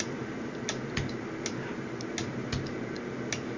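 About seven faint, irregular clicks of a computer keyboard and mouse: the left-bracket key being tapped to make the brush smaller between drawn strokes.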